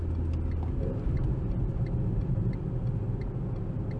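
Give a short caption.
Renault Clio RS 1.6-litre turbo four-cylinder engine running on track, heard inside the cabin with road and tyre noise, its engine note rising and falling as it accelerates and shifts.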